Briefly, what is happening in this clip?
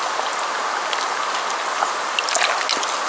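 Soft, steady lapping of lake water with a few small sharp clicks and drips.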